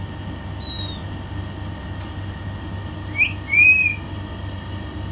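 Pet myna whistling: a short falling whistle about half a second in, then a quick rising note and a louder arched whistle a little past the middle.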